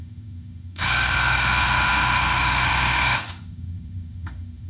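Desoldering gun's vacuum pump running steadily for about two and a half seconds, switched on and off abruptly by the trigger, drawing molten solder off a gauge stepper motor's pins on the circuit board. A faint click follows near the end.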